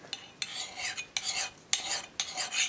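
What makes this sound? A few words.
file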